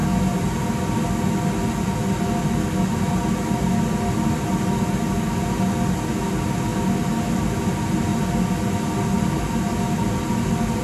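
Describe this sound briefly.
A steady machine hum: several held tones over an even hiss, unchanging.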